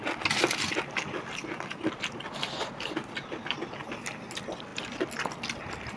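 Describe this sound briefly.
Hands mixing and scooping pakhala, rice soaked in water, on plates, with chewing: a string of small, irregular wet smacks and clicks.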